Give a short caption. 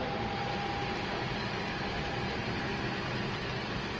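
Model freight train rolling along the layout's track: a steady, even running noise of wheels on rail and motor with a faint steady whine.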